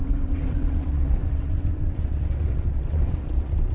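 Bus engine running with a heavy, steady low rumble, heard from on board; a steady hum sits over it and fades out about halfway through.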